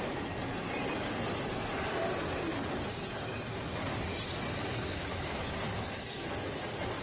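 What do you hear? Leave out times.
Intermodal freight cars loaded with containers and trailers rolling past, their wheels rumbling and clacking over the rails.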